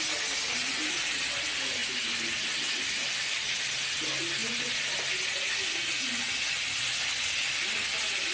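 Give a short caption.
Steady sizzling of food frying in a pan, with faint voices in the background.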